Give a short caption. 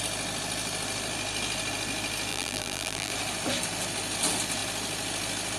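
A steady, idling engine-like drone, with a few sharp clicks and knocks scattered through it.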